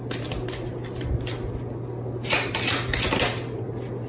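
Tarot cards being shuffled and handled: light scattered flicks, then a cluster of sharper card snaps about two and a half to three and a half seconds in.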